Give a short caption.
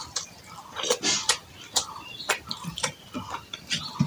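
Close-mic eating sounds: a mouthful of rice and fish curry being chewed with irregular wet mouth clicks and lip smacks.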